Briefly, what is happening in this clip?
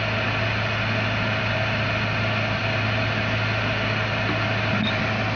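Steady mechanical hum of a running machine, unchanging throughout.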